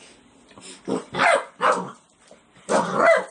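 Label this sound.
dog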